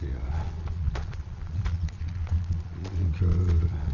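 Footsteps crunching on a gravel path, a few sharp scuffs spread over the seconds, over a constant low rumble. A man's voice makes short hesitant vocal sounds just after the start and again near the end.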